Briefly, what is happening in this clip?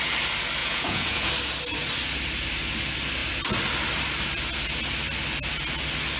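Aluminium drilling and tapping machine with two vertical spindles running.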